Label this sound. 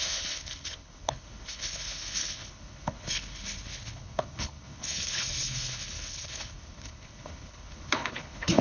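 soldering iron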